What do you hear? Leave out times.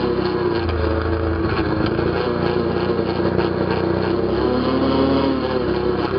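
ATV engine running under way, its pitch rising and falling several times as the throttle opens and closes.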